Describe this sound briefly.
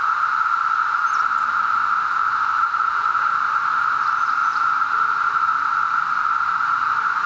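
Dense chorus of 17-year periodical cicadas (Brood XIII): a constant, loud hum held at one steady pitch, with a few faint, short high chirps on top.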